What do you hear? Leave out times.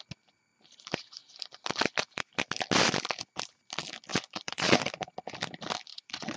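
Crinkling and tearing of a trading-card pack's foil wrapper as it is handled and torn open.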